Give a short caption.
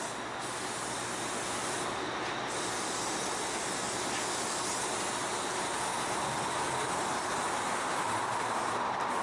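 Aerosol spray-paint can hissing in long strokes as a tag is sprayed onto a concrete wall, stopping briefly a few times between strokes.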